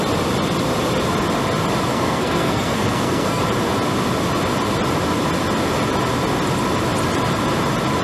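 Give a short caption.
Twin turboprop engines of an ATR 72-500 heard from inside the cockpit while taxiing at low power.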